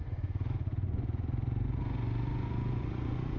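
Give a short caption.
Suzuki GSX-R sportbike engine running under way, heard from the rider's seat, its revs rising and falling again and again as it accelerates and slows.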